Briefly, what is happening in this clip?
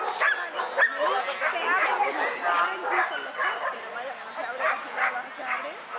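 A dog barking over and over in short, high yips.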